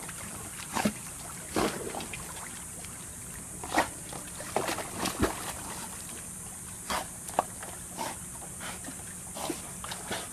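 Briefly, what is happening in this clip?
German Shepherd playing in a small pool.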